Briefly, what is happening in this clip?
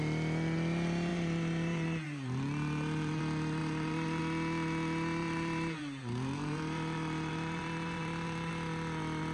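Mitsubishi TL26 26cc two-stroke brush cutter engine running at high revs.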